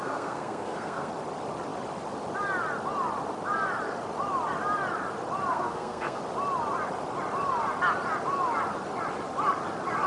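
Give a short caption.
Birds calling.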